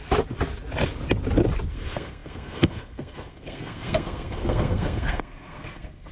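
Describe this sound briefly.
Wind buffeting the microphone in a low, gusting rumble, with irregular sharp knocks and taps scattered through it.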